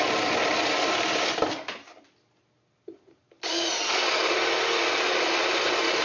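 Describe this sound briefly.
Kimo 20V cordless drill boring holes with a spade bit through a particleboard board.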